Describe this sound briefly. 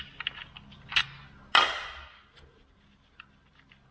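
Metal parts of a Muncie four-speed transmission clicking and clinking as they are handled during teardown.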